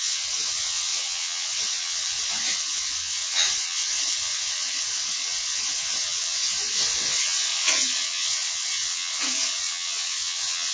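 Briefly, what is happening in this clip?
Grated bottle gourd sizzling in hot oil in a steel wok. It starts suddenly as the gourd goes in and runs steadily, with occasional light clicks from a metal stirring spoon.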